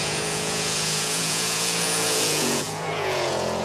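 Car engine running at high revs, its pitch creeping up and then falling sharply about three seconds in.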